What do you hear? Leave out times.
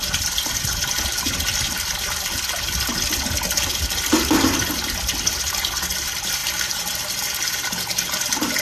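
Water from a hose pouring steadily into a partly filled stock tank, splashing into the water.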